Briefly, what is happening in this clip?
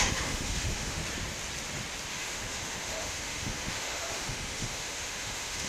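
Steady rain falling.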